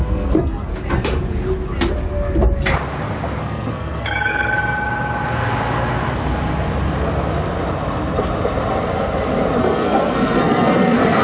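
Electric tram running on light-rail track: a low rumble with clicks and knocks from the wheels on the rails, then a short ringing tone about four seconds in, and a rushing noise that grows louder toward the end as a tram draws near.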